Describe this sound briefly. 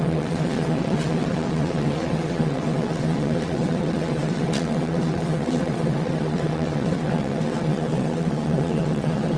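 Scania bus diesel engine idling, heard inside the saloon as a steady low hum.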